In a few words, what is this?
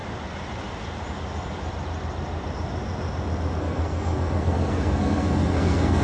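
freight train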